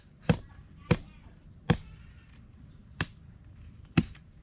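Machete chopping through a thin green bamboo stick laid on concrete: seven sharp chops at uneven intervals, roughly one to two a second.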